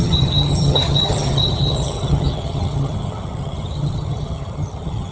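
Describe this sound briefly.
Forest ambience: a small bird calling in short, repeated high chirps over a low rumble, the whole slowly fading out.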